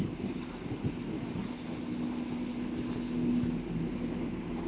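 Class 171 Turbostar diesel multiple unit pulling into the platform, its diesel engines running with a steady low hum over the rumble of the train. The sound is loudest about three and a half seconds in, as the cab passes close by.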